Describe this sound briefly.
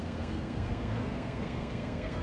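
Town street ambience: a steady low rumble of traffic and vehicle engines.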